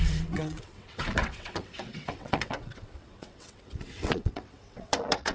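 Handling rustle and footsteps with scattered clicks and knocks as a door is opened and closed on the way outside, cutting off suddenly near the end.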